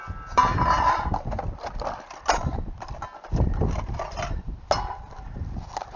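Wind buffeting the microphone in strong gusts, with clicks, knocks and a brief metallic ring as camping gear (stove, fuel canister, mug) is handled.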